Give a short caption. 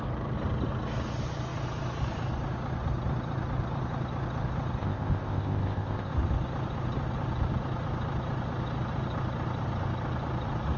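Volvo FH500's 13-litre straight-six diesel idling steadily.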